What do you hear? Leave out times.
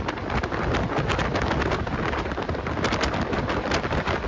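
Wind buffeting the microphone of a camera in a moving car, with the car's running noise underneath.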